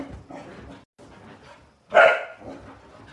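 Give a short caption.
A small dog barking in short, sharp yaps while playing.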